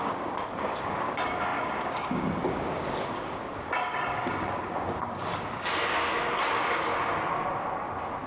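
Ice hockey play in an indoor rink: a steady wash of skate blades scraping the ice, broken by scattered knocks of sticks and puck and a few short higher scraping squeals.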